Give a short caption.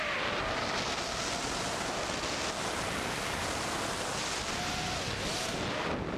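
Onboard sound of an FPV racing quadcopter in fast flight: its Emax RS2205 brushless motors and DAL V2 props whine, the pitch swelling and sinking with the throttle over a rush of wind on the camera microphone.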